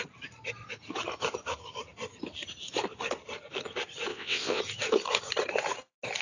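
A Rottweiler chewing and gnawing a spiky rubber ball, a dense, irregular run of wet clicks and rasps, mixed with the dog's panting. The sound cuts out briefly about five and a half seconds in.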